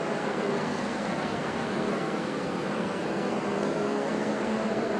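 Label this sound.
go-kart engine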